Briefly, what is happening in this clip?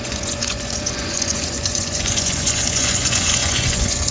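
Water spraying under pump pressure from a DIY PVC faucet with drilled holes, pattering onto gravel and grass.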